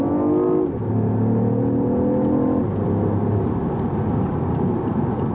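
BMW i8's turbocharged three-cylinder engine under hard acceleration, heard from inside the cabin. Its note rises and drops back at upshifts about a half and two and a half seconds in, then fades under steady road noise.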